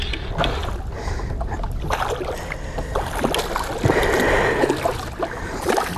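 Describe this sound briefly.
A hooked lake trout splashing at the surface right beside a boat's hull, with water lapping against the boat.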